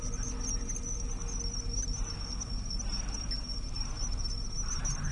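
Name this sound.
insect trill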